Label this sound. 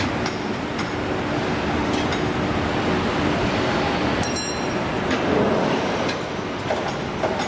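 metal clinks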